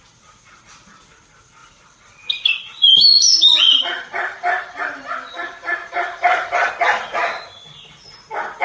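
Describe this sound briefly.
Caged magpie-robin calling.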